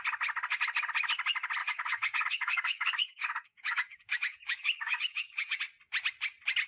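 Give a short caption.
Yellow-vented bulbul (trucukan) calling in a dense, fast chatter of repeated notes with brief pauses. It is a lure recording meant to draw wild bulbuls in and set caged ones calling.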